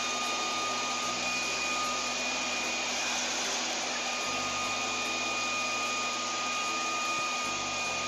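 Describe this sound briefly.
Leaf blower running steadily: a continuous rush of air with a constant high whine from its fan, the nozzle aimed at a dog.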